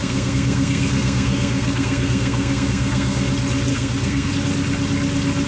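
A steady low mechanical hum, with water from a hand-pump fountain spout splashing into a rock basin.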